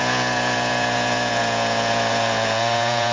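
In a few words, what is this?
chainsaw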